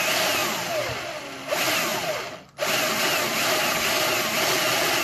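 Bosch drill whirring as it spins a Lego V12 engine's crankshaft and pistons, with a regular wavering a few times a second. The drill stops for a moment about halfway through and starts again.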